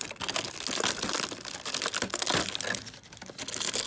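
Clear plastic doll packaging, a rigid blister tray and a small bag holding doll shoes, crinkling and crackling as it is handled. It is a quick run of small crackles, the loudest about two and a half seconds in.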